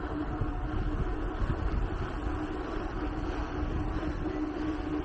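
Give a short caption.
Wind buffeting the microphone of a handlebar-mounted camera on a moving bicycle.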